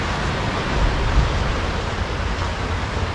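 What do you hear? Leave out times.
Small, calm waves washing in over a shallow sandy beach, a steady hiss of surf, with wind rumbling on the microphone underneath.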